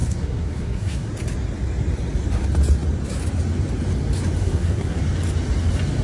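Steady low outdoor rumble, with a brief louder swell about two and a half seconds in.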